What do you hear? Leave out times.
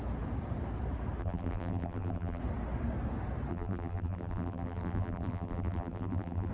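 Steady low rumble of road traffic.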